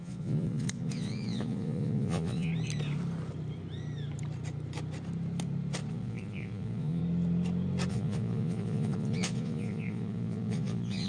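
Chicken being cut into pieces on an upright fixed floor blade, with sharp clicks every second or two. High squeaky chirps rise and fall several times over a low steady drone.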